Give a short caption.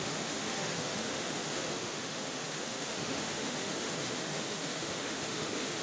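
Spring-fed river whitewater rushing and cascading over boulders: a loud, steady rush of water.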